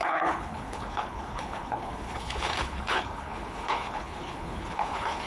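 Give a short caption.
Pliers twisting tie-down wire to anchor a tree in a plastic bonsai pot: scattered clicks and clinks of metal on wire and plastic.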